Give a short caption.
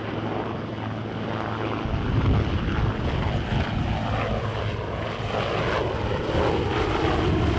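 Military helicopters flying, heard as a steady rotor and engine rumble.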